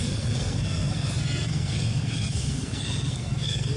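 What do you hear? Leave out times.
Steady low outdoor rumble.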